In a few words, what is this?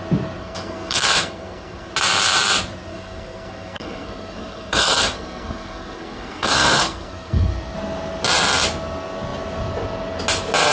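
welder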